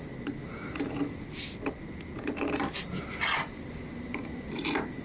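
Light metallic clicks and rattles of long steel wood screws being handled and set into the holes of a wooden jig block: a scattering of separate faint clicks, a little louder about one and a half, two and a half and three and a half seconds in.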